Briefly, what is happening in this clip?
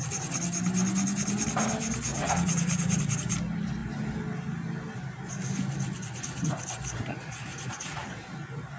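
Scraping and rubbing on a hard surface in long runs of quick strokes.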